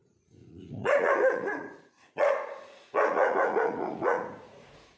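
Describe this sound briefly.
German Shepherd puppy alert-barking at a goat, guarding its house. It starts with a quick run of barks.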